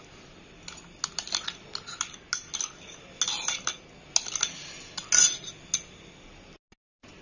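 Steel spoon clinking and scraping against glass bowls in irregular clinks, as salad dressing is scraped into a chickpea salad and stirred in.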